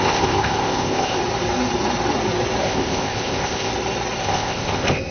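Banknote counting machine running steadily as it feeds through a stack of bills, with a few sharp clicks near the end.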